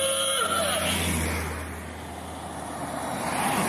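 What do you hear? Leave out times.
Vintage cars driving past on a country road, sounding their horns.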